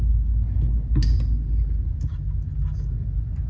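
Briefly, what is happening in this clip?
Light, irregular clicks and scrapes of small metal hardware being handled: a screw, steering link and hex driver worked at an RC crawler's front knuckle.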